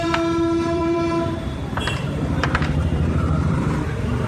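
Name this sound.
horn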